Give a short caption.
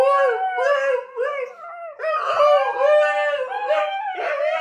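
Siberian huskies howling.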